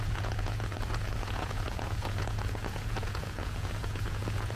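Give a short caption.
Steady rain falling, with many close, sharp drop taps over an even hiss and a steady low rumble underneath.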